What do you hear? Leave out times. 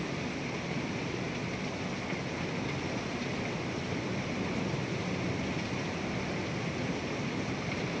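Heavy thunderstorm rain pouring down steadily, an even unbroken hiss with no thunderclap.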